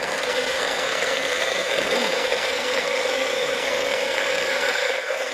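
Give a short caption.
Small electric food chopper running, its blade chopping half an onion.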